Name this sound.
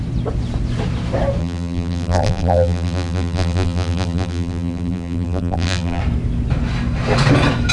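dog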